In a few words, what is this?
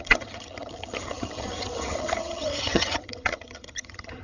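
cordless drill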